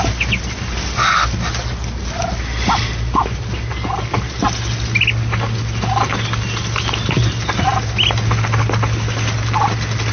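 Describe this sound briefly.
Muscovy ducklings feeding: scattered short high peeps, with occasional sharp clicks of bills pecking at a metal feed pan.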